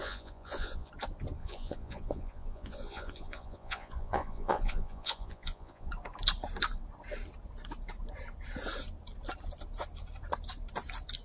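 Close-up chewing of a mouthful of rice with stir-fried dried tofu and pork: many small wet clicks and smacks, with a short breathy hiss as the food goes in at the very start and another about eight and a half seconds in.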